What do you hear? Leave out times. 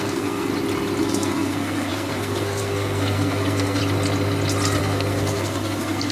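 Freshwater aquarium sump running quietly: water trickling through the filter chambers with the odd little gurgle and drip, over a steady low hum from the CO2 reactor's pump.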